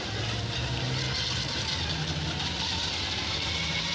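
Radio-controlled racing boats running at speed on the water, a steady motor hum that shifts in pitch over a spray-like hiss.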